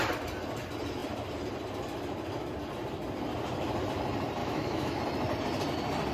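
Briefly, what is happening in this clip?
Big Thunder Mountain Railroad mine-train roller coaster cars rumbling and rattling along the track.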